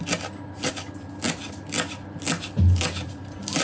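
Kitchen knife chopping green onions on a cutting board: a steady series of short strokes, about two or three a second, with one heavier knock of the board near the end.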